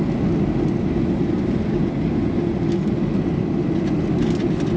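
Cabin noise of a Boeing 737-800 in flight, heard from a seat over the wing: the steady roar of its CFM56-7B turbofan engines and the airflow, deep and even, with a few faint ticks near the end.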